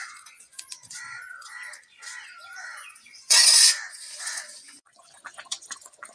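A loud metallic clatter of about half a second, a little past halfway: a metal ladle against the iron kadai, followed by scattered small clicks. Several short pitched calls sound in the background before it.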